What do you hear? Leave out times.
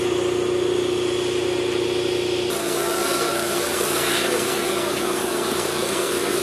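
High-pressure washer running steadily, its motor and pump humming under the hiss of water jets from a rotary surface cleaner scouring roof slates.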